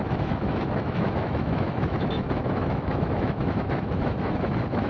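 Wind buffeting the microphone: a loud, steady rushing noise, heaviest at the low end, with a fluttering loudness.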